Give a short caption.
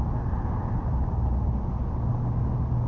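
A steady low rumble with a constant deep hum underneath, unchanging throughout.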